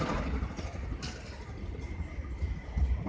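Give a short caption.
Passenger train running slowly, heard from an open coach window: a steady rumble of wheels on rails with irregular knocks.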